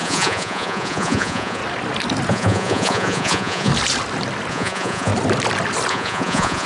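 Rowboat under way on calm water: oars dipping, splashing and dripping, with occasional short knocks at irregular intervals.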